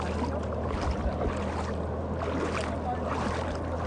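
Hot spring water splashing and trickling, with scattered small splashes and faint voices.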